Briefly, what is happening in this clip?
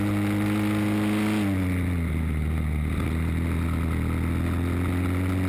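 Briggs & Stratton World Formula single-cylinder four-stroke kart engine at racing speed.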